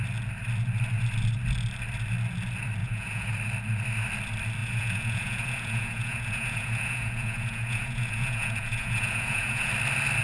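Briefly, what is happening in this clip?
A car driving at steady speed.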